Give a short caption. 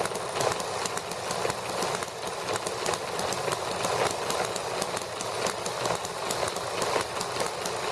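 Two miniature gasoline model engines, one vertical and one horizontal, running together at a steady fast idle: a rapid, even patter of firing strokes and clattering valve gear.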